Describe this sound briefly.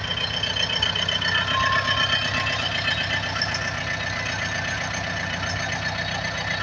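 Tractor engine running steadily with an even, knocking beat.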